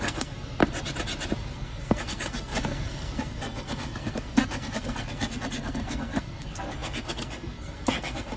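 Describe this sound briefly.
A coin scratching the scratch-off coating off a paper lottery ticket in rapid back-and-forth strokes, with a few sharper clicks along the way.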